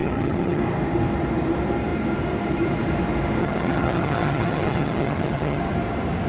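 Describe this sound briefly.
Road traffic passing.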